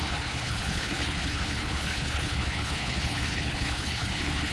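Steady low rumble with a faint constant hum and an even hiss over it, unchanging throughout: machine-like background noise, with no call from the monkeys.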